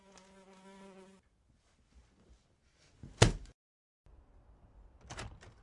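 A bluebottle fly buzzing at a steady pitch for about a second and a half, then stopping. About two seconds later comes a single loud thump, the loudest sound, followed by a few softer knocks.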